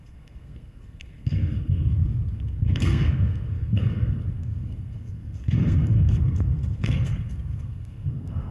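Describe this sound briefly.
A soccer ball being kicked back and forth in a passing drill.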